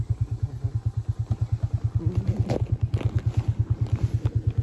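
Motorcycle engine running at a low, steady speed with an even pulsing beat, about nine beats a second, and a few clatters about halfway through as the bike rides over a rough dirt trail.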